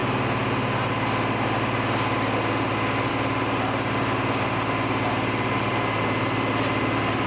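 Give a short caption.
Boat engine running steadily as the boat moves across the water: a loud, constant drone with a steady higher whine, heard from on board.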